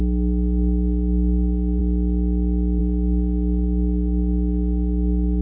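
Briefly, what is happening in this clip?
Steady low electrical hum with a stack of even overtones, unchanging throughout: mains hum picked up by the recording's audio chain.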